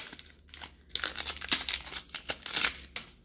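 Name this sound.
booster pack wrapper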